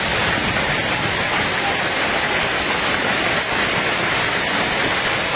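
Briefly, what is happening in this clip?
Heavy rain falling steadily on brick paving and corrugated metal sheeting, an unbroken even hiss of a downpour.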